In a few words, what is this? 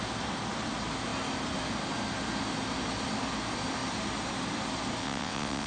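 fire truck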